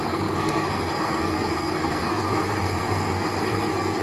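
Gas blowtorch flame burning steadily, a constant noise while it heats a tube for melting through plastic.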